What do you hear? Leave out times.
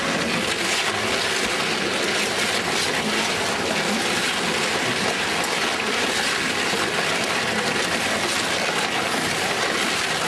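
Rotary-shear tyre shredder with its rows of cutter discs tearing up a whole tyre.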